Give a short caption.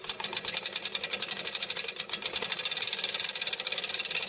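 Hand-crank ratchet winch letting out rope: a rapid, even run of clicks from the pawl riding over the toothed gear as the crank turns.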